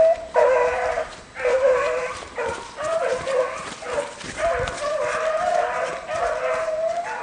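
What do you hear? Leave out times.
Several beagles baying as they run a track, the cry of hounds on scent.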